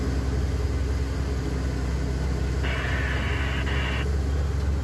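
MAZ timber truck's diesel engine labouring up a grade, going hard, as a steady low drone. A brief higher-pitched noise rises over it about three seconds in and lasts about a second and a half.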